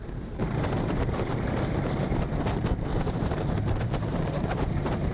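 Small petrol engine of a motorised snow tow running hard as it pulls a sled across the ice, getting louder about half a second in, with wind buffeting the microphone.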